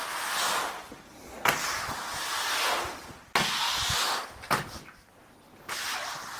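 Push broom sweeping wet leaves and debris across a concrete floor: a run of scraping, swishing strokes about every second or two, several beginning with a sharp knock of the broom on the concrete.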